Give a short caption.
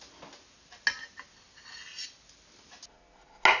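Chef's knife slicing a radish on a wooden chopping board.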